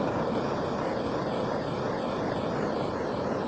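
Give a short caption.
Heat gun blowing steadily.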